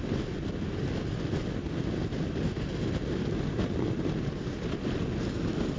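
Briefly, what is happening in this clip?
Steady low rumble of wind rush and road noise from a touring motorcycle cruising at speed on a wet road, with no engine note standing out and no change in pace.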